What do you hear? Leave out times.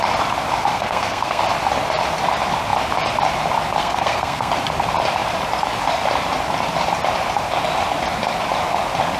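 Hooves of a group of Icelandic horses clip-clopping at a walk on a paved lane, many overlapping hoofbeats in an irregular patter that slowly grows fainter.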